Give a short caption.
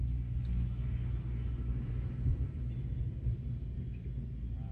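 Steady low motor rumble, holding an even pitch, with a few faint knocks on top.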